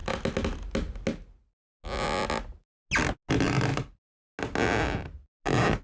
Sound effects > Human sounds and actions
Creaky Floorboards
A recording of squeaky and creaking floorboards. A lengthier recording was edited down into useful fragments and in this sound file they have been placed end-to-end with a short silence between each, facilitating easy editing down to just the bits that are most suitable to you. Recorded using a pair of Sennheiser MKH8040s in XY configuration.
footsteps, creak, floorboards, creaking, floor, squeak